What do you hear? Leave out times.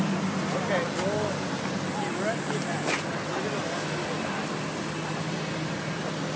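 Roadside traffic noise, a steady low hum.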